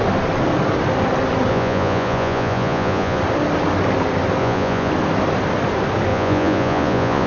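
Steady rushing underwater noise, with faint low tones coming and going.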